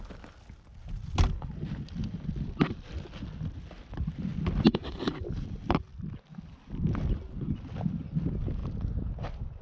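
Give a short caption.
Stones crunching and clattering under footsteps and the tyres of a loaded touring bicycle pushed across a stony shore, with irregular knocks and rattles from the bike and its bags.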